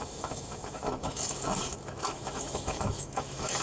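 Keys jangling on a ring and a key working in a front-door knob lock: a scatter of small metallic clicks and taps, the sharpest a little past halfway and just before the end.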